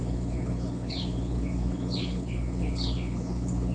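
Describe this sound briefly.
A bird chirping faintly.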